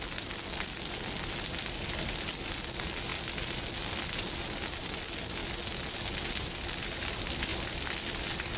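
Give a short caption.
Heavy monsoon rain falling steadily: a dense, even hiss of countless drops, strongest in the treble, with a fine crackle.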